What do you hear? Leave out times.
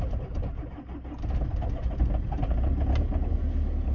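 Peugeot 206 2.0 HDi four-cylinder turbodiesel cold-starting at −15 °C after three glow cycles: the starter cranks briefly.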